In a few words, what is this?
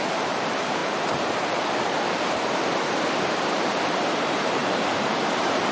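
stream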